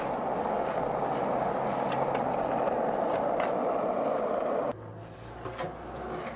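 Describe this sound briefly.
Skateboard wheels rolling on concrete, broken by sharp clacks of the board hitting the ground.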